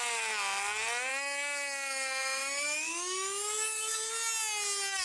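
Handheld electric rotary tool running as it cuts into the plastic shell of a football helmet: a steady whine whose pitch wavers, dipping about half a second in, rising through the middle and dropping again near the end.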